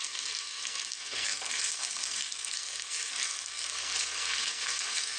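Sliced onions sizzling in hot coconut oil in a pressure cooker, stirred with a wooden spatula. The dense crackling sizzle starts at once as the onions hit the oil.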